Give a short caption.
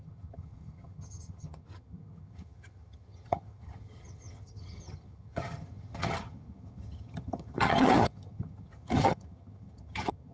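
Stone being struck during stone-path work: a dozen or so sharp, irregularly spaced knocks and clinks, with a longer, louder clatter late on.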